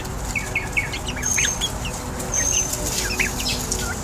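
A group of young chicks, about five weeks old, peeping in short, scattered high chirps.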